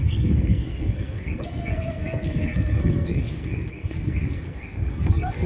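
A bird calling in a long run of short, repeated chirps, about three a second, with one longer, slightly falling whistle in the middle. Underneath is a steady low rumble.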